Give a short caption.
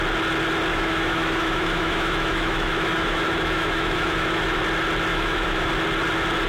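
Kid Kart's small two-stroke engine running at a steady, nearly unchanging pitch, very loud on the kart-mounted microphone.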